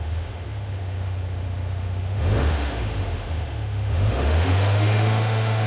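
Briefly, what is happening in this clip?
Freshly built 1914cc VW air-cooled flat-four with dual 44 IDF Weber carburetors idling.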